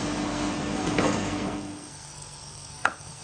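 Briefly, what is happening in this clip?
Axminster planer thicknesser running with a steady motor hum, planing edge-grain cutting board blanks of hardwood in several passes.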